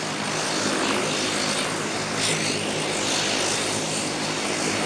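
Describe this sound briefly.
Airplane engine droning steadily.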